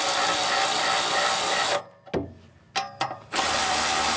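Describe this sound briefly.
Metal clinks and knocks as bolts and coil springs are fitted into an exhaust flange joint.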